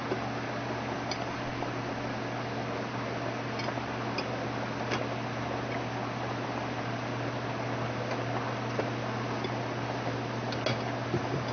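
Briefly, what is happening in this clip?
Dumplings being set into a stainless steel steamer pot, a few light clicks and taps over a steady low hum.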